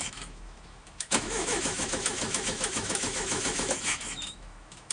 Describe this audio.
1970 VW Bug Engine Cranking
Using a Zoom H2n to record the sound of my 1970 VW Beetle as I started it. It hadn't been started in a couple of months and needed extra cranking.
Bug, engine, starting, VW